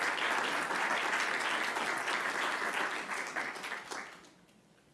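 Audience applauding in welcome, the clapping dying away about four seconds in.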